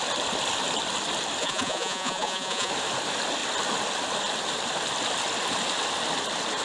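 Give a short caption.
Stream water rushing and splashing white over a rock ledge in a small rapid, a steady loud hiss.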